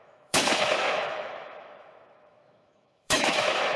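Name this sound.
rifle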